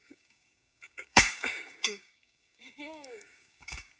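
An axe strikes wood hard about one and a half seconds in, then a lighter blow follows half a second later. A short vocal sound near the end rises and then falls in pitch.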